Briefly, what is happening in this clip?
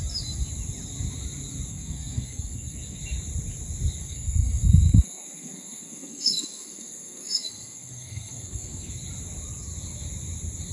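Outdoor ambience: a gusty low rumble of wind on the microphone over a steady high drone of insects, with a few short bird chirps.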